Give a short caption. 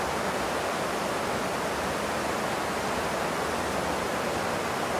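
Fast, shallow river flowing over boulders: a steady, unbroken rush of water.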